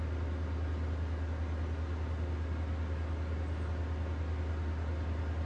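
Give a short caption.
Bucket truck's engine running steadily at idle, a deep constant hum.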